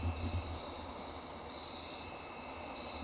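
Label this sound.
cricket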